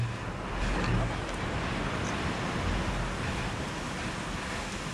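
Plastic sit-on-top kayak hull rumbling and scraping as it is dragged across wet sand, over the steady wash of surf and wind on the microphone.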